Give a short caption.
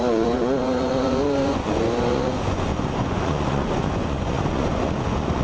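Beta RR 300 two-stroke enduro motorcycle engine revving hard up and down as it is ridden through the gears over a dirt track. It is heard from the rider's helmet, with wind and rumble on the microphone.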